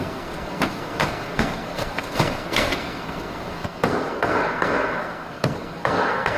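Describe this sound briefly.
Hammer blows driving wooden ribs down into a birchbark canoe hull.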